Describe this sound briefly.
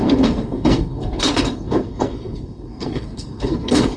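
Wooden running gear of a windmill turning: cogged gear wheels and wooden shafts creaking and knocking in an uneven clatter, with now and then a faint squeak. The mill is turning without grinding.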